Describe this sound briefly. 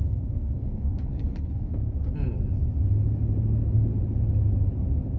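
Steady low rumble of engine and tyre noise inside a moving car's cabin.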